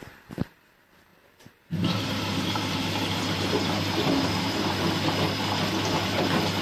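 Siemens WM14N2L3 front-loading washing machine: after a couple of faint clicks, water starts rushing in steadily about two seconds in, with a low hum, while the drum turns the wet laundry.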